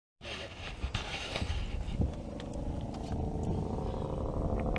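Steady hum and rumble of a boat motor running, with wind noise on the microphone, starting suddenly about half a second in; a few sharp knocks and light splashes sound over it.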